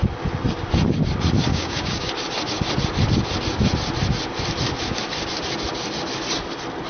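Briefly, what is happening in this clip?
800-grit sandpaper rubbed by hand in quick, even back-and-forth strokes over a metal badge on an aluminum canoe hull, scrubbing off paint softened by paint stripper.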